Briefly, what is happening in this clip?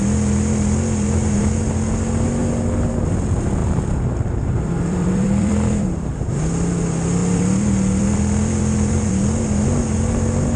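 Midwest Modified dirt-track race car's V8 engine heard from inside the cockpit while racing. Its pitch climbs and holds on the straights.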